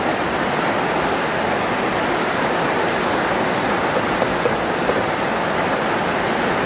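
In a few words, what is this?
rain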